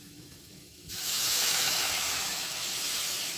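Water poured into a hot pan of fried spice paste, yam and potato. A faint sizzle comes first; about a second in, a sudden loud steam hiss rises as the water hits the hot oil, then slowly eases off.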